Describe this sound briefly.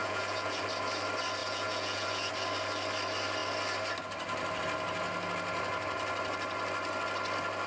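Small hobby lathe running at a steady speed, its tool bit cutting into a spinning brass laser-pointer cap.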